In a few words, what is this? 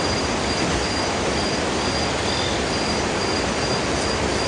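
insect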